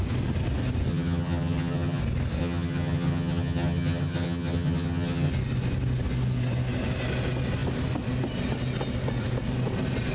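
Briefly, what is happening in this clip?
Double-stack intermodal container cars rolling steadily past: a continuous rumble of steel wheels on rail with a low, even hum throughout.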